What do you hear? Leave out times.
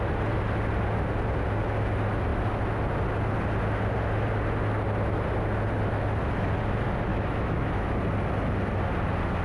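Light aircraft's propeller engine droning steadily in flight, with rushing airflow, heard from on board.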